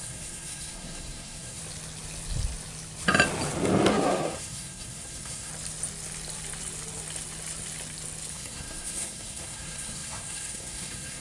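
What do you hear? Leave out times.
Breaded fish pieces frying in hot oil, a steady sizzle.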